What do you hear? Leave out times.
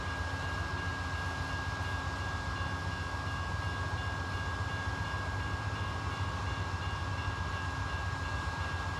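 Amtrak GE Genesis diesel locomotive running steadily while standing at a grade crossing: a constant low engine rumble with a steady whine on top. The crossing bell rings faintly and repeatedly through it.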